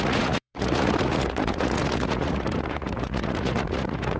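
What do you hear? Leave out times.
Wind rushing and buffeting over the microphone of a camera filming from a moving vehicle, a steady fluttering noise.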